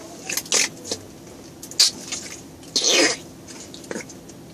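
Noise putty squished with fingers in its plastic tub, giving a few short squelches, with a sharp pop about two seconds in and the longest squelch about a second later.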